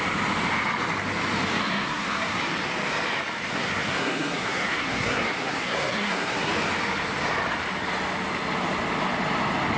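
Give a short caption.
Train approaching and running past close by.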